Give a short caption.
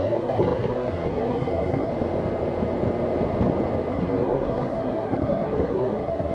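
Motorcycle engine running at road speed under wind noise.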